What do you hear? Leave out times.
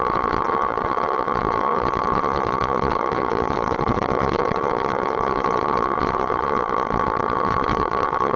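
Steady wind and tyre noise from an unpowered gravity bike rolling fast downhill on asphalt.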